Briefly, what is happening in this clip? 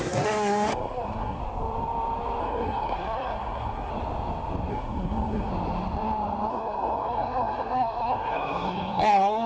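BMW M3 rally car engine driven hard on a gravel stage, revving up and dropping over and over through gear changes.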